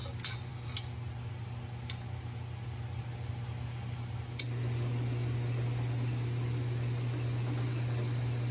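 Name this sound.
drill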